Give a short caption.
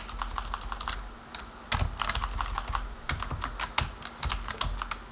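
Computer keyboard being typed on: irregular runs of keystroke clicks with short pauses between them.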